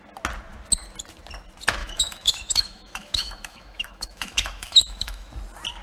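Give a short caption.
Applause in a large hall dying away.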